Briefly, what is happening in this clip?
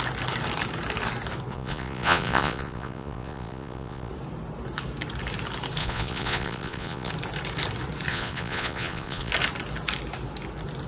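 Plastic poly mailer crinkling and rustling in irregular crackles as it is slit open and a wrapped package is pulled out of it.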